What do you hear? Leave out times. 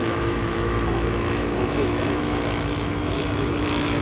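Engine of a 1:5 scale SAI KZ II radio-controlled model aeroplane running steadily in flight, an even propeller drone.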